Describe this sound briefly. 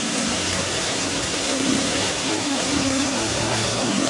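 383 cubic-inch small-block Chevy V8 with a tunnel-ram intake and dual four-barrel carburettors running at wide-open throttle on an engine dyno. The revs climb steadily through a power pull, from about 3000 toward 4700 rpm.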